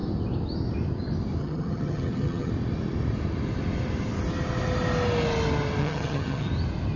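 Electric RC model warbird's motor and propeller passing by: a whine that swells about three and a half seconds in, peaks and drops in pitch as it goes past. A few short bird chirps come early and once near the end, over low wind noise.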